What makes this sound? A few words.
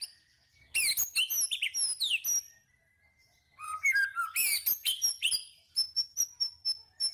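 shama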